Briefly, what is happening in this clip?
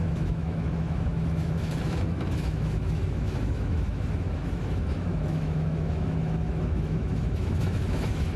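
City bus engine and drivetrain running as the bus drives, heard from inside the passenger cabin.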